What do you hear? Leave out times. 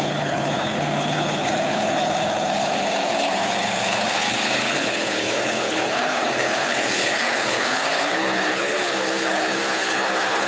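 Supercharged V8 engine of a super modified 2WD pulling truck running at full throttle through a pull.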